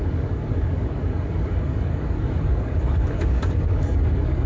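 Boeing 737 MAX flight deck at touchdown and landing rollout: a steady low rumble of airflow and wheels on the runway, with a few faint clicks about three to four seconds in.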